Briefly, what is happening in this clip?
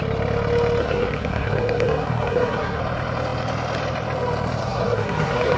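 Tractor engine running steadily under load while pulling a disc plough through the soil, with a wavering whine over the engine note; it grows gradually louder as the tractor approaches.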